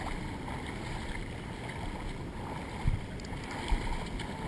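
A dog wading through shallow swamp water, faint sloshing and splashing, with two short low thumps a little past the middle.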